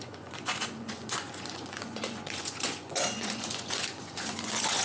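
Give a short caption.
Plastic piping bag crinkling and rustling in irregular bursts as it is handled and filled with choux pastry dough, with scattered clicks and scrapes of a spatula against a stainless steel bowl.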